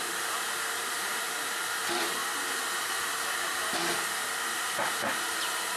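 Standing steam tank locomotive hissing steadily as it blows off steam, with short louder puffs every couple of seconds and a quick double puff near the end.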